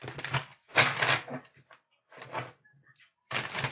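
A deck of tarot cards being shuffled by hand, in about four short rustling bursts.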